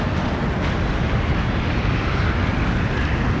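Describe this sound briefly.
Wind rushing and buffeting over an action-camera microphone during a fast ski run, with skis hissing over groomed snow; the hiss swells a few times, around turns.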